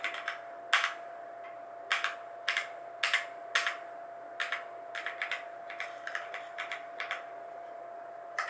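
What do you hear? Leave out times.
Typing on a Razer BlackWidow Lite mechanical keyboard with Razer Orange switches: runs of rapid key clicks broken by short pauses. A faint steady tone hums underneath.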